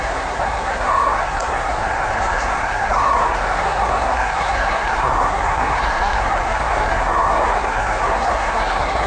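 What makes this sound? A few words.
level crossing signal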